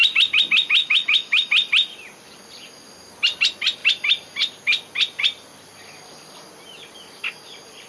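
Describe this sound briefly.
Olive-winged bulbul (merbah belukar) singing.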